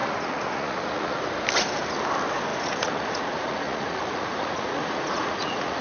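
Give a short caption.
Steady wind and lapping-water noise on the microphone.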